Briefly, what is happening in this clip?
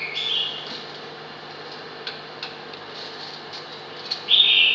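Chicken broth boiling in a pot on an induction cooker while the foam is skimmed with a metal ladle: a steady hum with a few light clicks of the ladle.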